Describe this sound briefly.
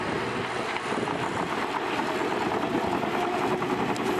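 Diesel engines of heavy earthmoving machines, a bulldozer and an excavator, running steadily under load.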